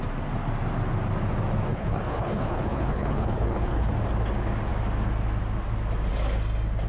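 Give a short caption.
Large truck's diesel engine running steadily at raised speed.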